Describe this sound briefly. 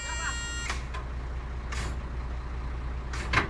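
Hydraulic winch on a 6x6 military truck hauling in, over the steady low drone of the truck's engine.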